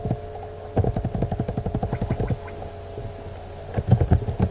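Computer keyboard keys clicking, a quick run of presses about a second in and a few heavier taps near the end, over a steady low hum.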